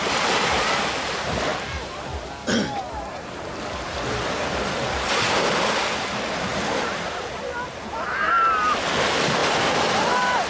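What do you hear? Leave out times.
Small waves breaking on a sandy beach and washing up the shore.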